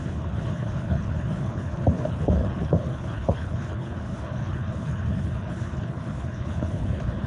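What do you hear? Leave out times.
Floodwater torrent rushing through a street, a steady low rumble.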